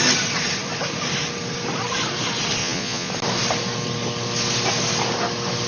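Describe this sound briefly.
Compressed-air spray gun hissing as it sprays finish onto wood.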